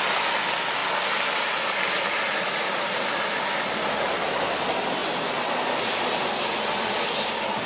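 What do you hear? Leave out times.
Water rushing out of a water truck's spray heads in a steady, loud hiss, with the truck's Caterpillar C9 diesel running beneath it to drive the PTO spray pump.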